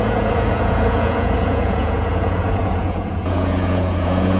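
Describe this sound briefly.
Komatsu D58P bulldozer's diesel engine running under load while the dozer pushes soil.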